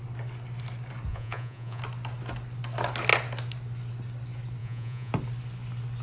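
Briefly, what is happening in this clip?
Cardboard box and plastic window tray of a Funko Pop vinyl figure rustling and clicking as the figure is slid out of its packaging.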